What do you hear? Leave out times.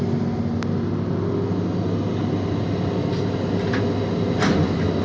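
Crawler excavator's diesel engine running steadily under hydraulic load as the boom swings and the bucket digs into earth.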